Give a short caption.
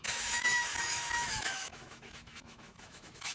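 Cleaning on a car's interior surfaces.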